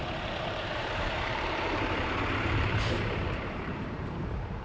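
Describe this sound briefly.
A large road vehicle growing steadily louder as it draws near.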